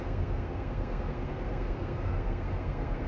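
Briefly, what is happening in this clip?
Tugboat's diesel engine running, a steady low drone.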